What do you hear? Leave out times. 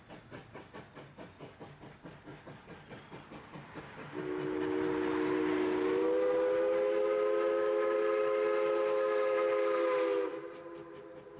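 Steam whistle of 1920 Baldwin 0-6-0 switcher No. 3 blowing the grade-crossing signal: two long blasts, one short and a final long one, each sounding a chord of several notes. Before the whistle starts, and faintly in the gaps between blasts, the locomotive's exhaust chuffs in a steady beat.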